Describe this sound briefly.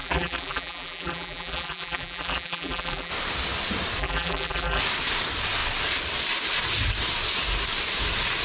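Water running from a garden hose into an empty concrete hot tub, a steady hiss.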